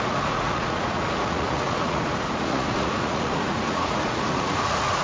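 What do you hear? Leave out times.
Steady rushing tornado wind and storm noise from a film soundtrack.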